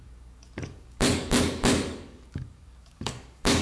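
Wooden mallet knocking a wooden dowel into a wooden rubber band racer body to drive it flush: a light tap, then three quick blows a little over a second in, and two more near the end.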